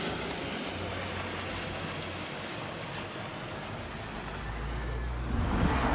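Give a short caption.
Small motorboat's engine running as it passes across the bay, over a steady rush of wind and water.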